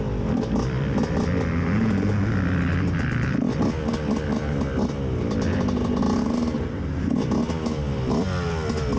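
Several motocross bike engines idling close by, with repeated throttle blips whose pitch rises and falls, most clearly in the second half.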